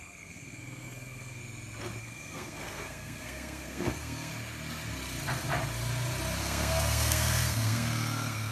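A low engine rumble, like a motor vehicle going by, swells to a peak near the end and then eases off. A few sharp clicks come earlier from the chronograph's metal LED light bar and pin being fitted by hand.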